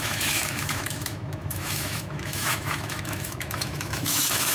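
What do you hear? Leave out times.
Handling noise.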